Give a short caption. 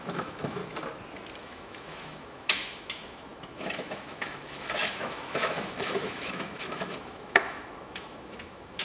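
Hand tool and plastic parts clicking, scraping and knocking while the lower half of a car's air filter housing is unbolted and removed, with a few sharp knocks.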